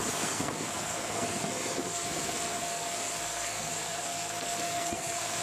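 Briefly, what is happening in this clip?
Wind buffeting the microphone and water rushing past the hull of a catamaran under way in choppy seas, over a steady low hum and a constant thin whine.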